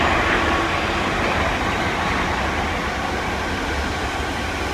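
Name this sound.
freight train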